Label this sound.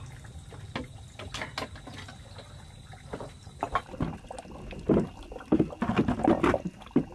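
water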